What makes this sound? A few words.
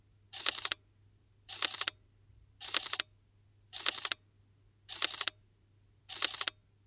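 camera shutter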